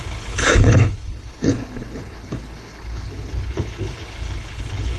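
Jeep's engine running at low revs on a 4x4 trail, a steady low rumble. Just under a second in comes a loud short burst of noise, followed by a sharper knock and a few faint clicks.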